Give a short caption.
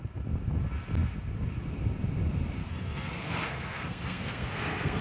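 Ryanair Boeing 737-800's CFM56-7B jet engines at takeoff thrust as it rolls down the runway and lifts off.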